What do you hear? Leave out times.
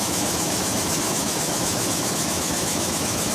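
Shuttleless weaving loom running steadily at speed, 471 rpm on its control display: a continuous loud machine noise with a strong high hiss.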